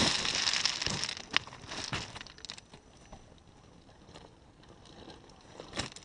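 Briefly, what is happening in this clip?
Loose stones crunching and clattering under an Axial Wraith RC rock racer's tyres as it crawls over a pile of broken rock.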